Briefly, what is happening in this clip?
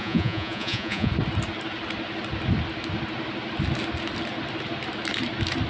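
Foil and paper wrapper of a KitKat bar crackling in the hands as it is peeled open, with repeated low bumps of handling. A steady hum runs underneath.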